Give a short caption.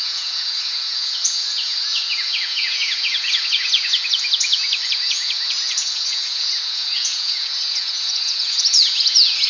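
Outdoor nature ambience: a steady high insect drone with many birds chirping and trilling in short, quick phrases over it.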